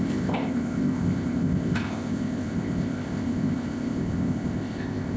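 Commercial gas wok burner running at high flame, a loud steady low rumble, with a couple of light knocks from the wok about a half and one and a half seconds in.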